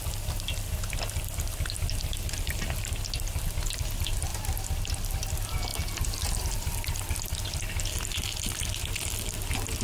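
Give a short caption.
Battered egg pakoras sizzling and crackling in hot oil in an iron kadhai.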